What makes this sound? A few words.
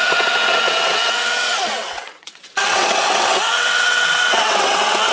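chainsaw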